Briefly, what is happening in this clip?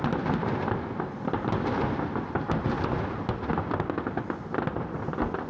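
Aerial fireworks display.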